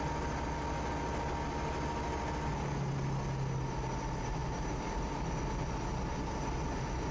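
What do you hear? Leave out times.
Diamond DV20 Katana's Rotax 912 engine and propeller running steadily, heard inside the cockpit on final approach.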